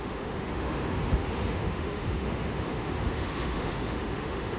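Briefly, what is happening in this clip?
Sea waves washing over dark rocks in the rain, a steady rushing noise with no single strokes.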